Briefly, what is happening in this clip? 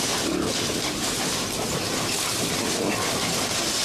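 Bắc Hà puppies play-fighting: faint scuffling with a few short puppy noises.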